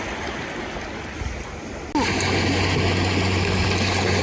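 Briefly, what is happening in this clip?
Steady wash of surf on a sandy beach.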